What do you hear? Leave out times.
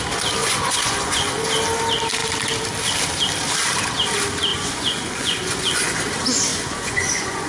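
Macaques moving over dry leaf litter.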